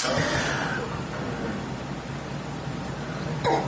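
Room tone of a lecture hall during a pause in the talk: a low steady hum under faint hiss, with the end of a spoken word right at the start and one brief short sound near the end.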